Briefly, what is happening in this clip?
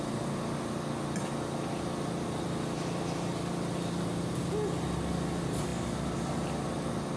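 A steady machine hum made of several level tones. Over it come a few short, sharp clicks of a metal fork against a ceramic bowl.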